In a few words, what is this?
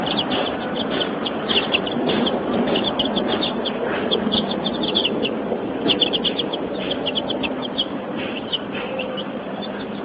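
chicken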